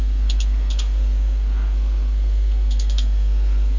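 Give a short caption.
Computer mouse button clicking in five short groups, several as quick double clicks, over a steady low electrical hum.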